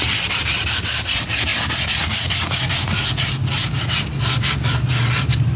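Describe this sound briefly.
Fabric-backed sandpaper strip pulled back and forth, shoe-shine style, around turned wooden chair legs to distress the black chalk paint.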